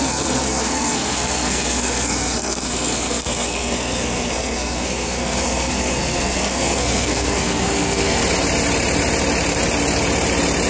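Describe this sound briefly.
Tractor-driven wheat thresher running steadily: the tractor engine hums at a constant pitch under load while the threshing drum and belt drive make a continuous rushing hiss.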